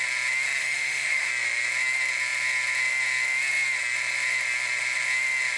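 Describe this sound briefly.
Tamiya TGX's small two-stroke glow-fuel (nitro) engine running with a high, buzzing idle.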